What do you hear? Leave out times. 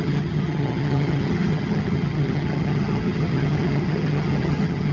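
Boeing 787 Dreamliner cabin noise during the climb after take-off: a steady, loud, low rumble of the engines and airflow, heard from a window seat over the wing, with a faint steady hum above it.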